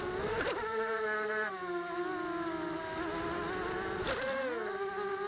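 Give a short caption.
Racing quadcopter's electric motors and propellers whining up close, from a camera carried on the craft. The pitch swoops with the throttle.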